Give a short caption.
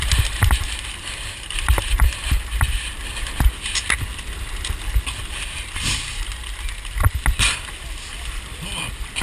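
Mountain bike clattering over a bumpy dirt singletrack.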